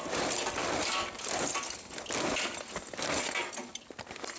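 Fresh charcoal being poured into a kettle grill's charcoal basket onto the burning coals: an irregular clattering, crunching rattle of lumps tumbling and knocking together, dying down near the end.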